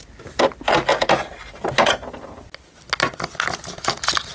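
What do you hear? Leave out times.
Irregular clicks, taps and rustles of hands handling plastic Littlest Pet Shop toys and props close to the microphone.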